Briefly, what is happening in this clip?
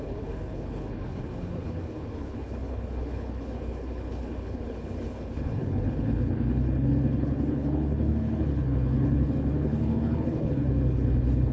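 Mercedes-Benz Citaro G articulated bus with an OM906hLA six-cylinder diesel and ZF Ecomat automatic gearbox, heard from inside the passenger cabin while driving.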